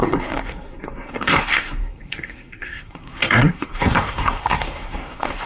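Hands handling a cardboard box and lifting out its inner tray: scattered taps, scrapes and light clicks of cardboard and plastic, with a couple of louder knocks about one and a half and three and a half seconds in.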